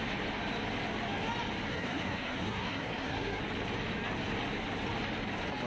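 Mobile crane's diesel engine running steadily under load as it holds a heavy statue aloft, with the chatter of a large crowd over it.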